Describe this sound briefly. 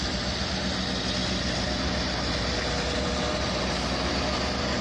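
Diesel locomotive hauling a work train of loaded wagons past at low speed, a steady engine drone over wheels rumbling on the rails.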